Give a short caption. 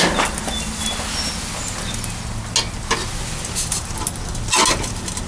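A few scattered sharp clicks and cracks at small wood-burning backpacking stoves burning twig fuel under pots.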